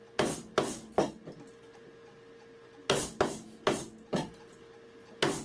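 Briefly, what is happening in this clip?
A wood chisel being hammered into a hardwood stool seat to chop a mortise.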